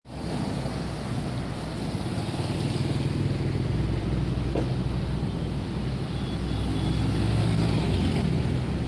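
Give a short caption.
Street traffic, mostly motorbikes with some cars, passing on a wet road in a steady stream.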